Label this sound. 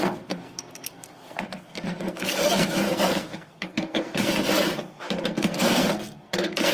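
power drill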